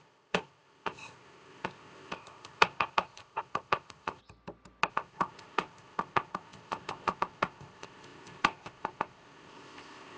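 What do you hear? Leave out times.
A steel cleaver chopping garlic on a wooden chopping board. A few separate strikes come first.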